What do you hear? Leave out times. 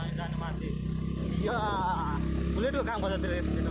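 A motorcycle engine running steadily on the move, with people's voices talking over it in bursts.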